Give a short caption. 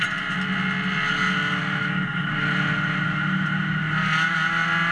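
Race car engine heard from inside the stripped, roll-caged cockpit, running hard at high revs.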